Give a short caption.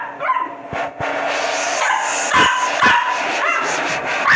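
A corgi puppy barking over and over in short, high-pitched yaps at a hair dryer.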